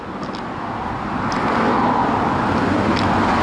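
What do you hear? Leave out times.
Road traffic: a motor vehicle's noise growing steadily louder.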